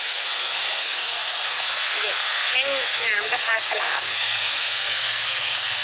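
A steady hiss runs throughout, with a woman talking briefly in the middle.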